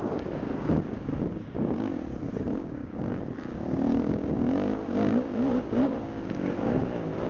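450cc four-stroke dirt bike engine under racing throttle, its pitch rising and falling repeatedly as the rider accelerates and shifts.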